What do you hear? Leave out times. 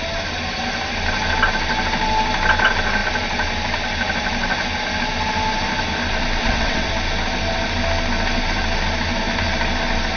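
John Deere 750K crawler dozer's diesel engine running under load, heard from inside the cab, with the whine of its hydrostatic drive wavering in pitch.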